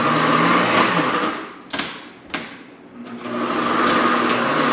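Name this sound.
blender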